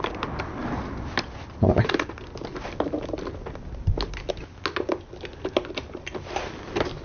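Plastic clicks and rustling as relays are handled and pushed into the sockets of a BMW E30's fuse and relay box, a scattered series of sharp clicks over a low handling rustle.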